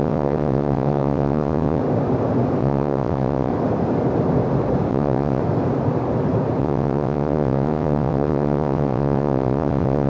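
Loud, steady rushing of a river rapid's whitewater, the churning standing wave that kayakers surf.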